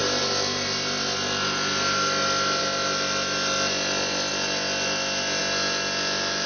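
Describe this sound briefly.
Electric stone saw running steadily as it cuts through a rock nodule, a continuous grinding over a motor hum.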